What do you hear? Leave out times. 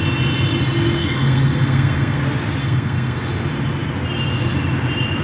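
Cluster beans and potatoes being stir-fried (kosha) in a metal kadai: a spatula scraping and turning them against the pan with thin squeaks now and then, over a steady frying hiss and a low hum.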